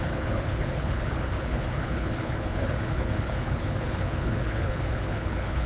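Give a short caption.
Steady cabin noise inside the cockpit of a Bombardier Challenger 350 business jet on approach: a constant rush of air and engine noise with a faint steady hum.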